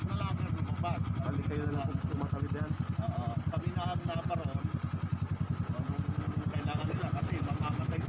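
Motorcycle engine idling steadily, a fast, even low pulsing under voices talking.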